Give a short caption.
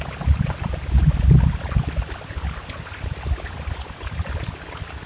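Heavy rain falling, with fine ticks of drops, over a low rumble that swells and fades several times.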